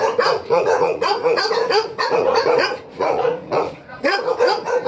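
Tibetan mastiffs barking in a kennel, a fast run of repeated barks about three a second.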